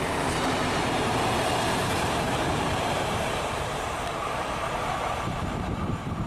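Container freight train's wagons rolling past on the rails, a loud steady rush of wheel noise that fades about halfway through as the last wagon goes by and the train draws away.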